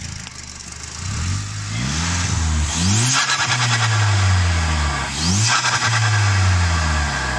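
Volkswagen Golf GTI's 2.0-litre turbocharged four-cylinder, breathing through an open cone air filter, revved twice: each time the revs climb with a rising turbo whistle, then fall away with a chattering turbo flutter, the "stututu", as the throttle closes.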